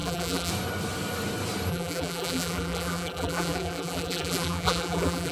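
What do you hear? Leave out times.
Industrial production-line machinery running steadily.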